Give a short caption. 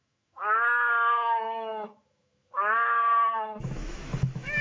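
Two cats meowing in turn. First, a white-and-grey cat gives two long meows.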